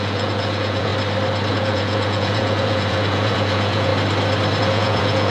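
Boxford AUD lathe running steadily with its screw-cutting drive engaged, the change gears and leadscrew feeding the carriage at a very fine 0.2 mm pitch. The sound is an even mechanical running noise with a steady hum under it.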